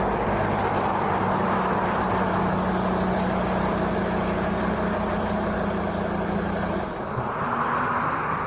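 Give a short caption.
A Volvo SUV driving up and coming to a stop.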